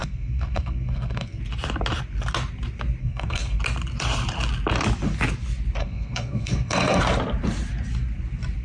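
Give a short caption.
Paper sticker sheets and washi pieces being handled, peeled and pressed on a tabletop.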